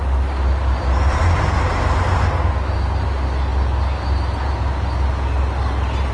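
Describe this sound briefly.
Diesel railcar engines idling with a steady low rumble as two cars are brought together for coupling.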